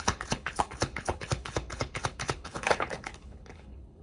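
A deck of tarot cards being shuffled by hand: a fast, irregular run of card clicks and flicks that stops shortly before the end.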